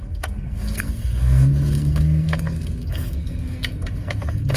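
Someone chewing food, with scattered light clicks and scrapes of a plastic fork against a takeout container, over a low steady rumble. A low hum swells about one and a half seconds in and again near the end.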